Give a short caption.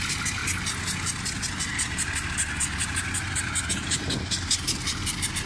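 Diesel locomotive engine running with a steady low hum as the locomotive moves off slowly along the track, with a fast, even ticking sounding above it.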